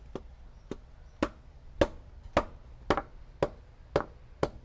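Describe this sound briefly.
Nipa palm fruit being chopped.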